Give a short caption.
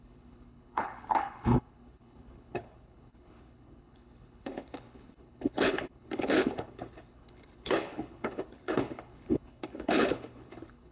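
Raw potato slid over the julienne blade of a plastic mandoline slicer, cutting it into fry strips.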